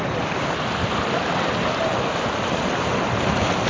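Sea surf washing and foaming over and between boulders on a rocky shore: a steady rush of water.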